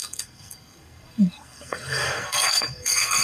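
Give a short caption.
A metal spoon scraping and clinking against a plate as food is scooped up. There are a few light taps early on.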